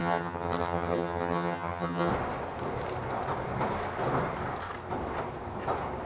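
Running noise of the Kirakira Uetsu train heard inside the carriage: a steady rumble of wheels on rails with scattered clicks and knocks from the track.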